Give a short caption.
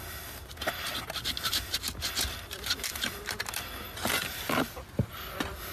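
Scraping, rubbing and sharp clicks as a spatula cuts crunchy honeycomb from a bee colony inside a wall cavity.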